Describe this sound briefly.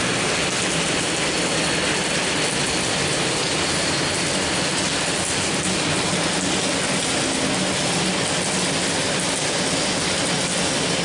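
Aircraft engines heard through a steady hiss of rain.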